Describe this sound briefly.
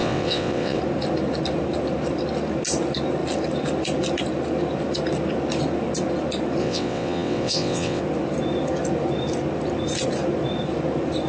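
Close-up eating sounds: scattered sharp clicks of chopsticks and a spoon against a ceramic bowl, with chewing and the crunch of green mango. A steady background hum runs underneath.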